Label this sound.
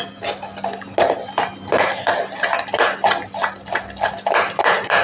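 spoon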